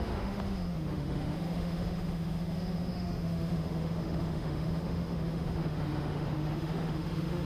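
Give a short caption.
Blade 350 QX2 quadcopter's brushless motors and propellers buzzing loudly close up, the pitch wavering up and down as the throttle changes in flight. A faint steady high whine runs under it.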